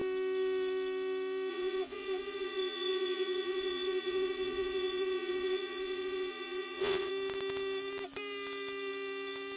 Sound inside the rail plus a displaying hoverfly
A contact mic pick up sounds and vibrations inside anything it is attached to - here a rail on a train track. It was an amazing piece of luck that a hoverfly chose the mic to land and perform its mating display (the hum slowly rising in pitch).
9 July, ~09:00